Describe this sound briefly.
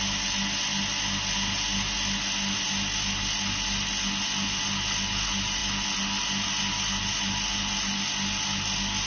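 Vacuum pump running with a steady buzz and a few steady tones, holding a plasma chamber near 1 pascal while a flyback-powered discharge glows inside.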